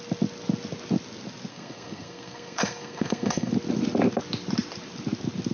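Amazon parrot on a wire cage top: irregular small clicks and crunches of beak and claws on the wire and on hard pellets, with a couple of sharper cracks and a run of quick soft clicks in the second half.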